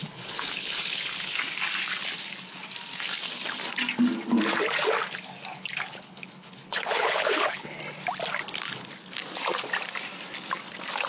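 Bunch of carrots being swished and rinsed by hand in a tank of water: repeated spells of sloshing and splashing.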